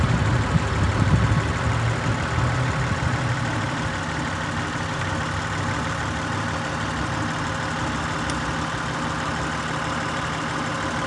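A 2003 Acura TL's 3.2-litre V6 idling steadily, heard from the open engine bay. It is running with cylinder 1 dead, the cause of its multiple-cylinder misfire codes.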